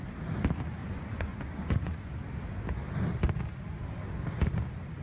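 Aerial fireworks shells bursting: four loud, sharp bangs roughly a second apart, with fainter pops between them, over a steady low rumble.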